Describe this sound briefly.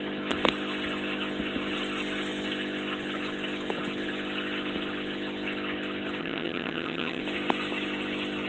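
Aquarium pump humming steadily over a constant rush of water, with a few sharp clicks.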